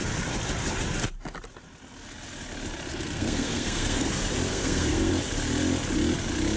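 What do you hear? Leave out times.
Dirt bike engine being ridden on a trail, revving up and down continually with the throttle.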